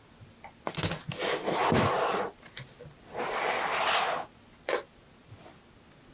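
Cardboard box being handled and turned over: a knock, then two stretches of scraping, rustling noise about a second each, the first with a thump in it, and a click near the end.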